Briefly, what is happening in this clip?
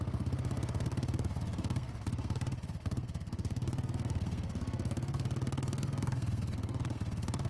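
Old cast-iron-engine Royal Enfield Bullet 350 single-cylinder four-stroke running steadily after a kick start, its exhaust beat coming out of the chrome silencer in quick, even pulses.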